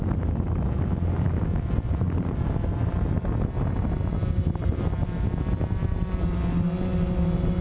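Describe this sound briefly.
Multirotor drone's motors and propellers running with a steady whine close to the microphone.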